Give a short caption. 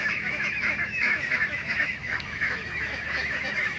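A large flock of young laying ducks calling all together: a dense, unbroken chorus of many short overlapping calls.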